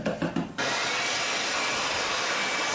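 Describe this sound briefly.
A short run of rapid clicks.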